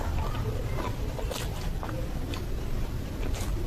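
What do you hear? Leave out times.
Close-miked chewing and biting of deep-fried green-pea kochuri with potato curry, with many sharp, irregular crackling clicks from the fried dough.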